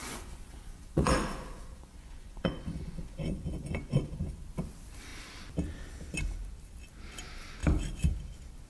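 Metal tank-clutch parts clinking and knocking as they are handled and fitted together by hand: one sharp ringing clink about a second in, a run of light clicks and taps, then two knocks near the end.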